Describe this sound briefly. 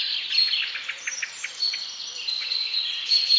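European greenfinch singing.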